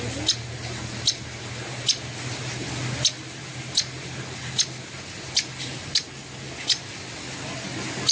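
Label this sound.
grassbird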